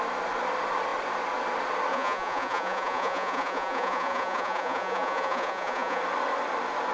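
A lathe's electric motor and gearbox run steadily, powered through a variable-frequency drive (frequency converter).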